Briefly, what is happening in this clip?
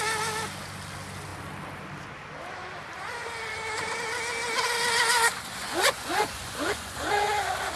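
Electric RC speedboat running on a 5S battery pack: a high-pitched motor whine that rises as the throttle opens, holds steady through each run and falls away between runs, several times over.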